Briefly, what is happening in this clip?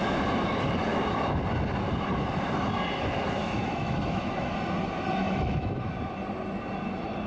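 Container freight train wagons rolling past on the rails, a steady loud rumble with thin steady wheel squeal from the curve.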